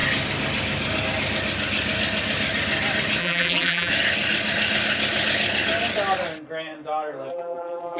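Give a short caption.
Amtrak diesel locomotive running loud and steady at close range as the train moves along the platform, with rail and wheel noise.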